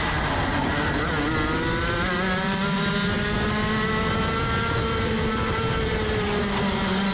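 Rotax Max Evo 125cc two-stroke kart engine at full throttle out of a corner: its pitch climbs steadily for about four seconds as the kart gathers speed, then holds near the top, easing slightly near the end.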